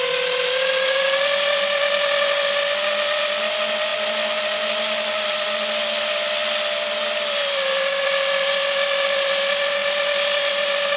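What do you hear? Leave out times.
FPV quadcopter's electric motors and propellers whining steadily in flight.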